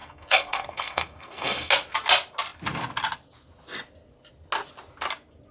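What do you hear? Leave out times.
Hard plastic toy guns being handled: irregular sharp clicks, knocks and rattles as they are picked up off a table and turned over in the hands.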